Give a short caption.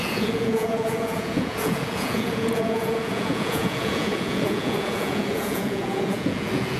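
NS ICNG (Alstom Coradia Stream) electric multiple-unit train pulling out and running past: a steady rumble of wheels on rail.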